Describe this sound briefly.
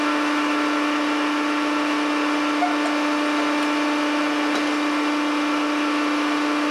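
A steady machine hum with a strong, even pitch.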